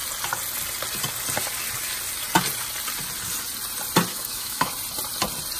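Arborio rice toasting and sizzling in butter and olive oil with onion and garlic in a stainless steel pot, a steady frying hiss. It is being stirred with a cooking spoon, which clicks and scrapes against the pot a few times.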